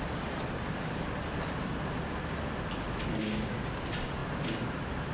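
Steady low hum and hiss of a lecture hall's sound system, with scattered light clicks of laptop keys being typed and a short low murmur a little after halfway.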